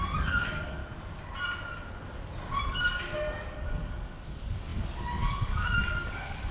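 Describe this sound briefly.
Wind buffeting the microphone high on the tower, a fluctuating low rumble.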